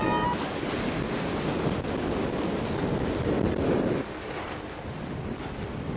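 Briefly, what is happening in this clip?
Wind buffeting the microphone over the wash of waves around a small racing sailboat at sea.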